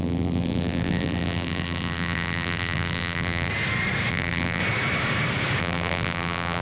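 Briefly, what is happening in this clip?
Airbus wide-body jet airliner's turbofan engines running as it taxis.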